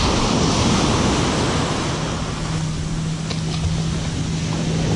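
Ocean surf washing up the beach, with foaming backwash swirling around the shoreline. A low steady hum joins about two seconds in.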